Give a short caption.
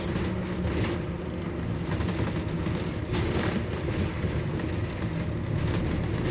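Inside a moving bus: steady low engine and road rumble, with occasional short clicks and rattles.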